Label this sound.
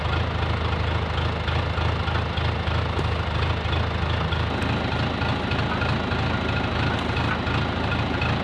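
tractor engine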